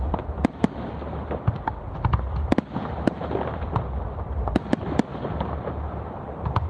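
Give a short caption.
Fireworks display: aerial shells bursting in quick succession, with many sharp bangs over a continuous low rumble.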